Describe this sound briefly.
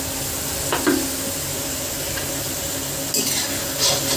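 Curry masala sizzling and bubbling in a pan.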